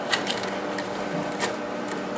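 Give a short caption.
Hands handling a bundle of insulated wires: light rustling with a few small clicks, over a faint steady hum.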